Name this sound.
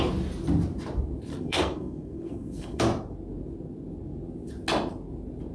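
playing cards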